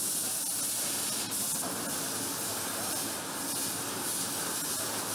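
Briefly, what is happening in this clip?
Factory machinery in a leather-cutting shop.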